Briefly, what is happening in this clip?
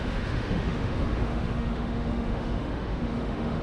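Road traffic noise: a steady rumble of vehicles.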